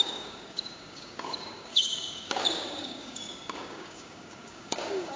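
Tennis rally on a hard court: sharp racket strikes on the ball and ball bounces come every second or so. Tennis shoes squeak high on the court surface as the player pushes off and changes direction.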